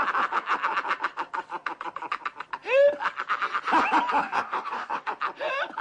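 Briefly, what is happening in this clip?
People laughing hard and at length in rapid, continuous bursts.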